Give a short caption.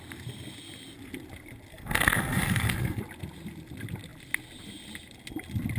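A scuba diver breathing through a regulator underwater.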